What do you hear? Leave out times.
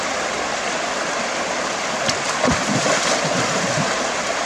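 Shallow river rushing over rocks: a steady wash of moving water.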